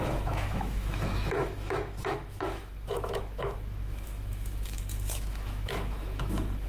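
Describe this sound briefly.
A knife cutting food on a wooden cutting board, with irregular sharp knocks and stretches of scraping and rubbing.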